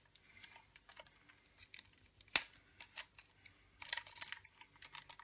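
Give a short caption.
Hard plastic toy wrist gadget being handled: scattered clicks and light clattering of its plastic parts and strap.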